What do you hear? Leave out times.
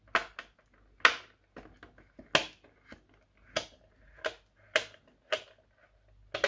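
Small screwdriver working the screws that fix a diecast model car to its cardboard box insert: a scatter of sharp clicks and scratches of metal on metal and cardboard.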